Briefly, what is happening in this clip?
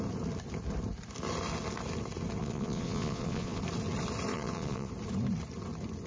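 Burger patties sizzling and crackling on a propane gas grill over open flame, with a few brief louder swells of hiss.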